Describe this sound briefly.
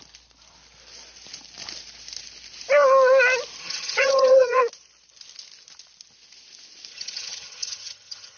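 A beagle-type hound baying in long, wavering bawls.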